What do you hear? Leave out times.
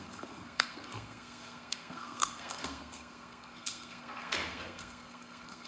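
Close-up eating sounds of a person eating mud crab in coconut sauce by hand: wet sucking and slurping at the fingers and shell, lip smacks and chewing, heard as many short irregular clicks. A faint steady hum lies underneath.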